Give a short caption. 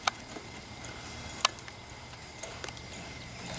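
A ridden horse's hooves on soft arena dirt, making irregular dull thuds and clicks as the mare is worked around the pen.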